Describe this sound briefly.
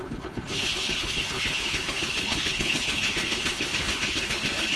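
1924 Frick portable steam engine running steadily with a regular beat, belt-driving a sawmill.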